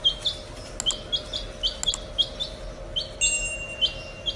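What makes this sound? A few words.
chick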